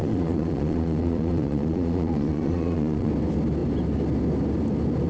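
Airbus A321 passenger cabin in flight: a steady, low-pitched noise of the jet engines and the air rushing past the fuselage.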